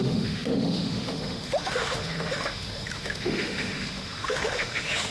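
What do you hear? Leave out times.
Water lapping and sloshing against the hull of a small flat-bottomed boat as it rocks under a person's shifting steps, with short knocks now and then. A steady high-pitched whine runs underneath.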